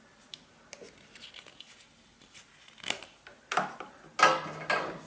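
Handling noise: scattered light clicks and clatter of tools being picked up and moved, getting louder and busier over the last three seconds.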